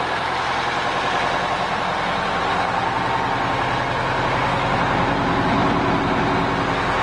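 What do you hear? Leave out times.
Oshkosh M977 HEMTT's Detroit Diesel 8V92 two-stroke V8 diesel idling steadily.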